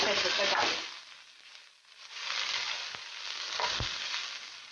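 Chopped onion and ginger garlic paste sizzling in hot oil in a non-stick pan while a wooden spatula stirs them, with two light knocks of the spatula against the pan. The sound drops out for about a second early on, then comes back fainter.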